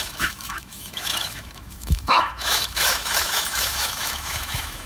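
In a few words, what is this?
dog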